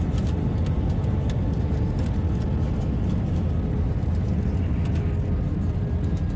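Airliner cabin noise as the jet rolls along the runway after landing: a steady, loud low rumble of the engines and wheels, with a faint hum underneath.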